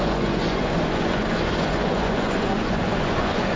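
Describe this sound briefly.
Military rotorcraft flying past, their rotors and turbine engines making a loud, steady wash of noise.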